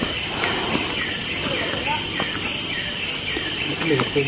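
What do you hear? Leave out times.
Tropical rainforest insect chorus: steady, high-pitched droning and trilling from insects at several pitches at once, the mix shifting slightly a few times.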